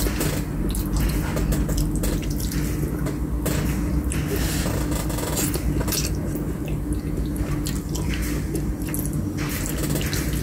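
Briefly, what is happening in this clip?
Close-up wet mouth sounds of spaghetti being slurped and chewed, with scattered light clicks of chopsticks against the bowl. A faint steady hum runs underneath.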